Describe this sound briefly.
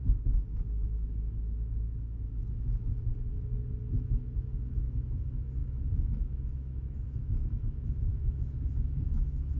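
Volvo V40 driving, heard from inside the cabin: a low engine and road rumble.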